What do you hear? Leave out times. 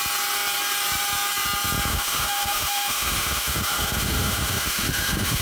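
Double-ended Tesla coil arcing between its two terminals.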